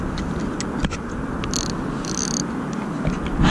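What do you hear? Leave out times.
Steady outdoor background of distant city traffic by open water.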